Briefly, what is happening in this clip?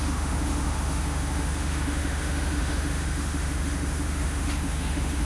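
A motor running steadily with a loud, unchanging low hum.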